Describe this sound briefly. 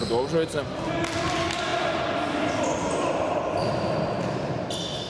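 Men's voices calling out across a large indoor sports hall, with the futsal ball thudding now and then as it is kicked. The whole sound is echoing.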